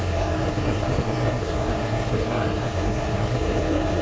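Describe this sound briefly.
Steady mechanical drone of food-trailer kitchen equipment: a low hum under an even rush of noise, with no breaks or changes.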